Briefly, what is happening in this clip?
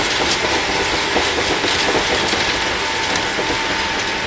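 JR 115 series 1000-subseries electric train running at speed, heard from inside the car: steady rumble of wheels on rail with clickety-clack over rail joints. Over it runs a steady hum from the MT54 traction motors and gearing.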